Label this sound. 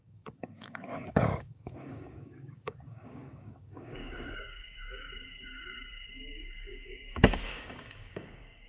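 air rifle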